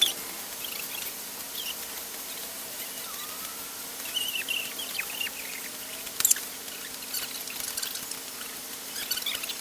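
Sneakers squeaking and scuffing on a smooth floor in short, scattered chirps as someone dances about, with one sharper tap about six seconds in, over a faint steady hum.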